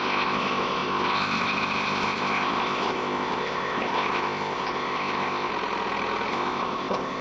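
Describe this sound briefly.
Caterpillar 424B2 backhoe loader's diesel engine running steadily while the backhoe digs.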